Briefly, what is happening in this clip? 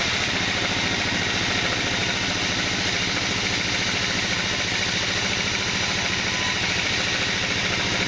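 Band sawmill running steadily, its blade cutting lengthwise through a kenanga log.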